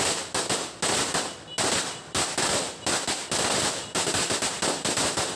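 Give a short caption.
A 500-round firecracker string going off.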